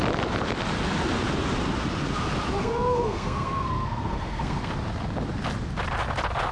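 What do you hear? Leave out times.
Wind buffeting the camera microphone during a skydive: a loud, steady rush of air.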